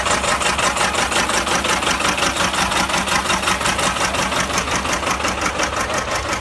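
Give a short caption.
John Deere 80 tractor's two-cylinder diesel engine running, with a steady, rapid beat of firing pulses.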